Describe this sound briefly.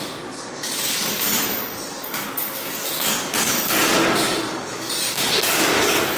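Boxing gloves punching a heavy bag and a hanging teardrop bag.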